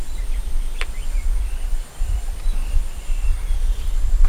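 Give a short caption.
Low, fluctuating wind rumble on the microphone, with a few faint bird chirps.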